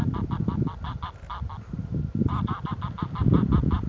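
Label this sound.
goose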